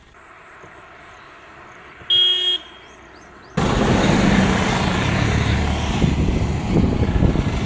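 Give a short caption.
A vehicle horn gives one short toot.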